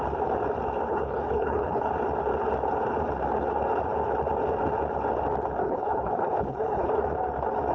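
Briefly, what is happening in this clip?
Side-by-side UTV driving along a gravel forest road at about 30 mph, heard from inside the cab: a steady engine drone mixed with tyre and wind noise, with a few faint clicks.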